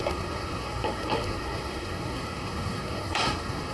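A metal spoon stirring cooked rice in a pan, with a few faint clicks as it touches the pan and one sharper clink near the end.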